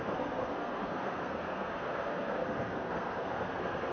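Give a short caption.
Steady rushing of a mountain stream's running water.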